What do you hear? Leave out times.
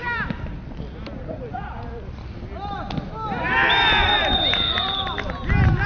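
Rugby players and touchline spectators shouting.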